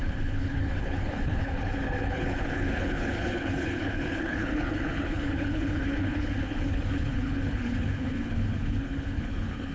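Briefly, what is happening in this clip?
Driverless metro train running and braking into a station: a whine from its electric drive slides down in pitch over loud rumbling from the wheels, and the rumble dies away as it stops.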